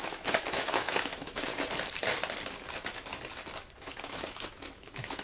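A large crisp packet being handled and pulled open: a dense crackling crinkle of the plastic film with many sharp crackles, easing for a moment about three and a half seconds in.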